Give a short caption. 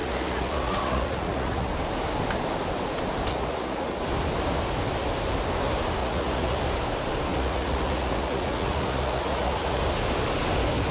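Ocean surf washing onto a beach, a steady rushing noise, with wind buffeting the microphone and adding a low rumble.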